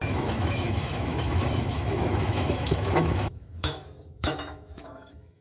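A dense, rough noise with scattered clicks for about three seconds, which cuts off suddenly. Then come two sharp metallic strikes with a ringing tail, about half a second apart, and a fainter third: a sledgehammer hitting a steel bar set in an excavator bucket's pin bore.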